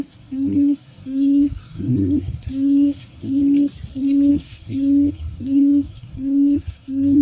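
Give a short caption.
Low hooting call of a decoy buttonquail used as a trap lure.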